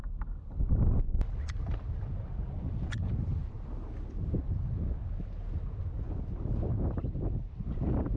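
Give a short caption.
Wind buffeting the microphone on a boat at sea, with a ragged, gusting low rumble of wind and water.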